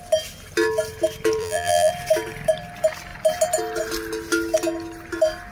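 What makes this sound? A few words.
cowbell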